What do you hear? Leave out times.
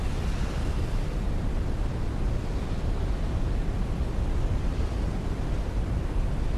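Steady, loud wash of rushing noise, heaviest in the low end, with no tones or beat.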